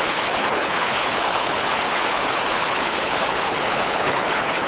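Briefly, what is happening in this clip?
Steady rushing of airflow over the microphone of a camera held out on a pole from a tandem paraglider in flight: wind noise, with no engine or voices.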